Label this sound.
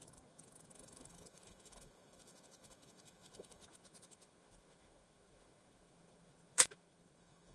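pencil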